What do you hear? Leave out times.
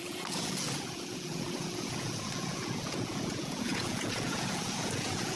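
Car driving slowly, heard from inside the cabin: a steady engine and road rumble with occasional knocks.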